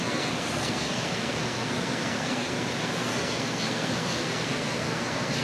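Steady outdoor town ambience: an even hiss of background noise under a faint low hum, with no distinct events.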